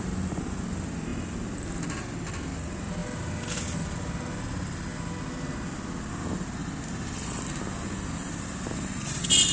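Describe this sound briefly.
Steady low rumble of road traffic.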